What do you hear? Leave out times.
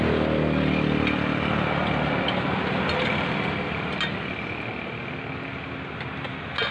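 A metal spoon clinks sharply against a stainless steel basin and plate several times while stew is scooped out.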